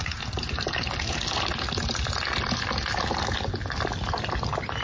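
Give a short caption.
Call ducks dabbling with their bills in a tub of water and chopped greens: a continuous patter of small wet splashes and bill clicks.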